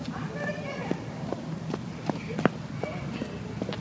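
Footsteps on asphalt pavement: a series of faint, irregular clicks and scuffs of shoes, about one every half second.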